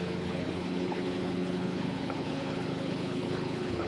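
Steady mechanical hum of a running motor or engine, even in pitch throughout.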